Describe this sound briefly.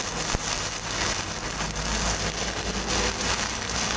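Electric stick (arc) welding on a steel disc.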